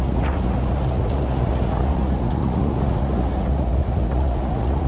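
Steady wind buffeting the microphone on the bow of a boat under way across choppy water, with short splashes of water against the hull now and then.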